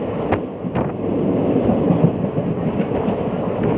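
Passenger train coach running along the track: a loud, steady rumble and rush with a couple of sharp wheel clicks about half a second and a second in.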